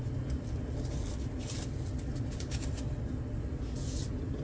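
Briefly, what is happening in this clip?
Plastic wrap crinkling in short, scattered bursts as it is peeled off a new cast-iron bench vise, over a steady low hum.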